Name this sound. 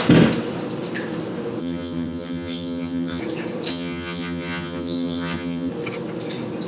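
objects on table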